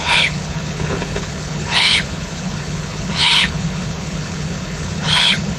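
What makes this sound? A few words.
owl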